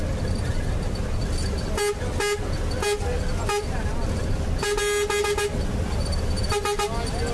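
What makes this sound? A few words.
vehicle horn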